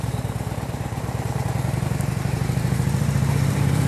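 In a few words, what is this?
motorcycle engine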